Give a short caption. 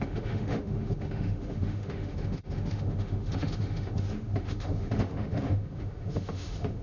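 A rear-car handcart carrying a camera obscura box rolling along an asphalt road: a steady rumble of the wheels with constant rattling and clicking from the cart and box.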